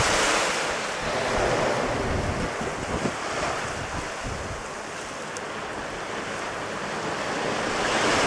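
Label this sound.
ocean waves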